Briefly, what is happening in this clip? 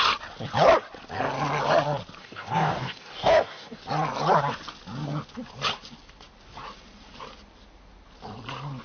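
Two dogs, a Norwegian elkhound and a small spaniel, play-fighting with growls, snarls and short yips.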